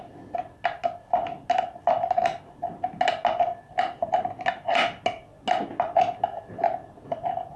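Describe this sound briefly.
Pliers and small metal parts clicking, tapping and scraping against an aluminium paint spray gun as its needle packing nut is tightened and the gun is put back together.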